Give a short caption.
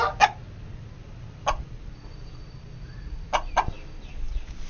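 Gamecock (rooster) calling.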